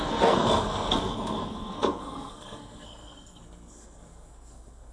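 A light truck rolling over and crashing onto its side on the road: a loud, grinding crash with a sharp bang about two seconds in, then dying down to steady road and engine noise.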